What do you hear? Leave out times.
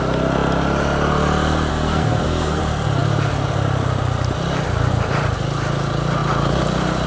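TVS Apache RTR 200 4V single-cylinder motorcycle engine running at low revs, its pitch shifting a few times as the throttle is worked.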